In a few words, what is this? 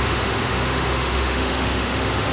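hum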